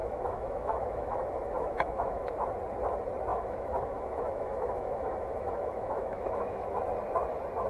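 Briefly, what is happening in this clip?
Steady rushing noise of a bicycle ride on a paved path: tyres rolling on asphalt and wind on the microphone, with faint irregular ticks throughout.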